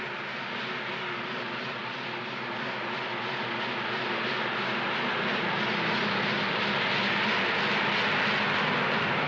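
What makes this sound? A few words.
engine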